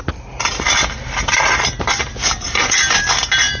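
A steel muffler and exhaust pipe scraping and jabbing into rocky, gravelly dirt, used as a makeshift shovel to dig a hole. The scrapes and knocks are irregular, with metallic clinks against stones and a faint ring from the metal near the end.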